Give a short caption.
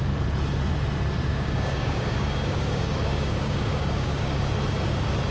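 Helicopter in flight: a steady, deep drone of engine and rotor noise, unchanging throughout.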